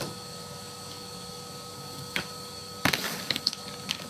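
Chimney sweep's rods knocking and clattering as they are worked through a dust sheet into the stove's flue: a single click near the start, another midway, then a quick run of knocks about three seconds in. A vacuum cleaner runs steadily underneath.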